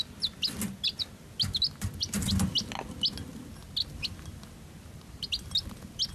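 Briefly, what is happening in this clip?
Chabo (Japanese bantam) chicks peeping in rapid short, high chirps as they feed, with a hen clucking softly now and then. A few sharp knocks stand out.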